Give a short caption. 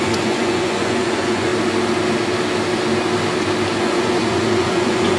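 Steady mechanical hum of an electric fan motor.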